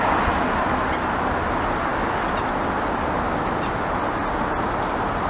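Steady outdoor background hiss, with faint, scattered light taps from a red-bellied woodpecker pecking at suet in a wire cage feeder.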